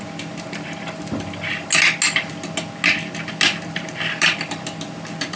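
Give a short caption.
A metal fork clinking and tapping against a bowl as it mashes a banana into purée: light, irregular clinks that come in bunches.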